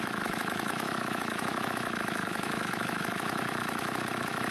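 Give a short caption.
Two-stroke chainsaw engine running steadily on wood gas from a homemade gasifier, through its unmodified carburetor, with the air-fuel mixture set by hand at a large ball valve.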